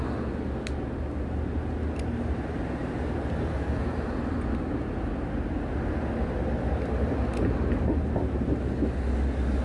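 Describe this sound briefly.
A steady low rumble of background noise, with scattered faint sharp clicks from a small knife shaving a thin wooden stick.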